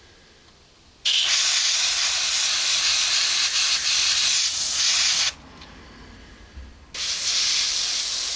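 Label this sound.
spray paint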